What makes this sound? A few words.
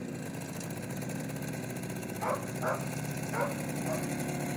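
motorcycle engine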